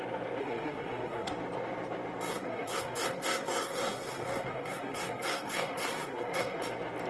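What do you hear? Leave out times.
Delta-Rockwell grinder's wheel running with a steady motor hum, and three stretches of rapid, rhythmic rasping as the wheel grinds a threading tool on each pass of the table.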